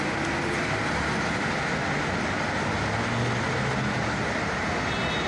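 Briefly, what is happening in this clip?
Steady rumble of street traffic and running engines, with no clear single event.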